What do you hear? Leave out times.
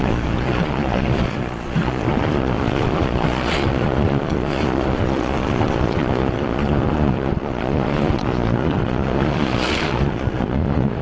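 Wind buffeting the microphone over choppy water, aboard a boat.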